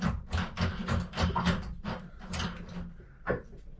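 A spanner working a nut down the threaded rod of a pipe clamp: a quick run of short metallic scraping clicks, about four a second. It stops about three seconds in, and a single knock follows.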